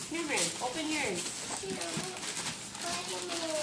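Mostly talking: a woman's and young children's voices over one another, with some rustling as presents are handled in cardboard boxes.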